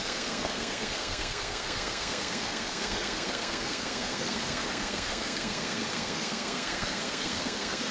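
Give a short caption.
Noisy stream: a steady rush of running water, with small brief splashes now and then.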